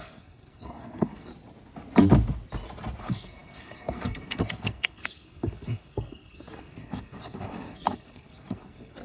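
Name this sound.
bird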